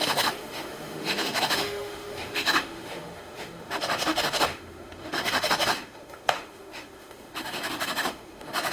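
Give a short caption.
A flat hand file rasping across the outer band of a silver ring, in repeated short strokes with brief pauses between them.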